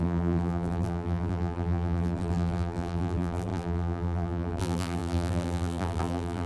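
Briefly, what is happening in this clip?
Isuzu Erga city bus heard from inside the passenger cabin: its 6HK1 inline-six diesel running as the bus drives along, the engine note shifting as it changes speed, over steady tyre and road noise. Now and then a plastic bag rustles close by.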